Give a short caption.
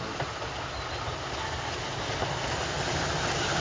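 Steam locomotive hauling a train of passenger coaches as it approaches, a running rumble that grows steadily louder.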